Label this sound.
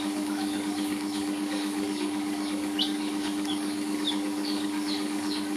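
chick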